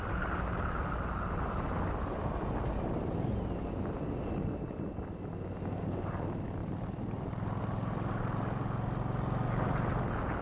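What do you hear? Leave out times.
Yamaha Virago XV1100's air-cooled V-twin engine running steadily under way, with wind rushing over the microphone.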